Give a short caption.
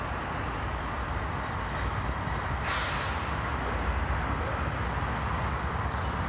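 Intermodal freight train rolling through the yard: a steady rumble and rail noise from the passing container cars.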